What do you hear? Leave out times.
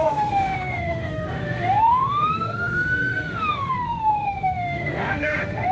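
Siren wailing.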